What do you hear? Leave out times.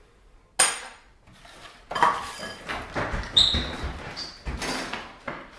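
Clatter and knocks of a cereal bowl, spoon and plastic milk jug on a granite countertop.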